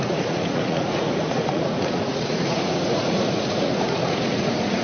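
HO-scale model train running along the track, heard from a camera riding on the train: a steady rushing rattle of wheels on rails.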